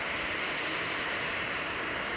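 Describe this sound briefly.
Airbus A320-200 jet engines turning at taxi power as the airliner rolls past: a steady rush of engine noise.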